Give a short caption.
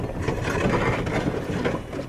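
Horse-drawn sleigh on the move over packed snow: irregular clicking and knocking over a steady low rumble.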